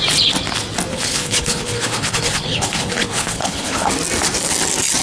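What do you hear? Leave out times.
Hands handling a motorcycle tank bag: rustling and crinkling of its clear plastic map pocket and fabric, with many small clicks.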